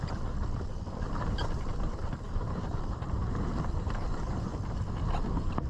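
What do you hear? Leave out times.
Mountain bike riding down a dry dirt trail: steady rumble of the tyres on dirt and wind buffeting the microphone, with scattered clicks and rattles from the bike on the rough ground.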